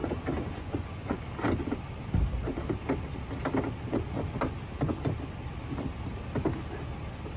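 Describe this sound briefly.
Scattered clicks, taps and rustles of a Tesla Model S door handle assembly and its wiring being handled and worked into the door cavity.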